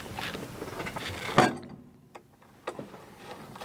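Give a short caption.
Small ratcheting bit screwdriver clicking rapidly as it drives an M3 screw into an aluminum printer bearing block.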